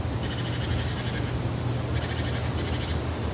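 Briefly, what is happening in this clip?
Steady wind rushing through trees.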